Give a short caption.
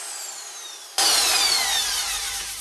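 Corded hammer drill running steadily as it bores into a masonry wall.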